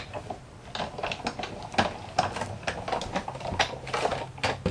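Irregular light clicks and taps as a plastic embossing folder, die-cutting machine plates and cardstock are handled and set against one another.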